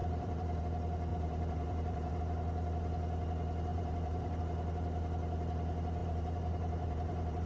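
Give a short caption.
Inboard diesel engine of a wooden abra water taxi running steadily under way, a deep, unchanging hum.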